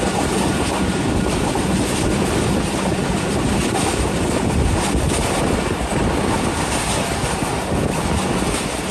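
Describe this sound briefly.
Pakistan Railways passenger train running on the main line, heard from a coach window: a steady rumble of wheels on rails, with irregular clicks and knocks as the wheels cross the track.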